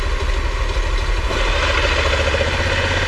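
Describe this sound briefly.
Motorcycle engine running under way, its note shifting a few times.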